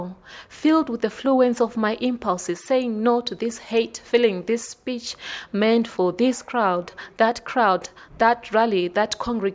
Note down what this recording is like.
Zaza Muchemwa, “Delivery…”, more of Zaza's poems at: